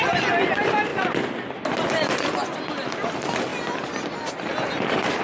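Fireworks and firecrackers going off repeatedly, a scatter of sharp pops and bangs throughout, with people's raised voices near the start and again near the end.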